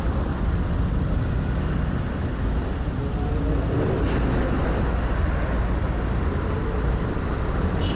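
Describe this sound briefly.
Steady low rumble of wind buffeting the microphone.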